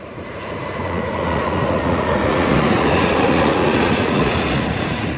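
Aircraft engine noise of a plane passing, swelling to a peak about three to four seconds in and then fading away.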